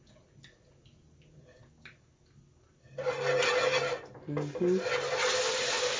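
A wire whisk ticks lightly against a nonstick pan of thick roux. About two and a half seconds in, chicken broth poured into the hot roux sets off a loud sizzle that keeps hissing, broken briefly once, as the liquid hits the pan.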